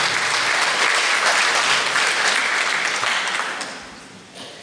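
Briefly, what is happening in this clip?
Audience applauding steadily.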